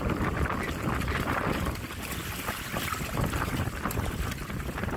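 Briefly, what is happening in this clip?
Wind buffeting the microphone over water splashing and lapping against the hulls of a Windrider 17 trimaran under sail, the gusts and splashes swelling and easing.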